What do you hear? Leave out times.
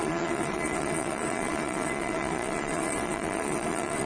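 D51Y-1000 ring rolling machine running, a steady loud mechanical hum and drone.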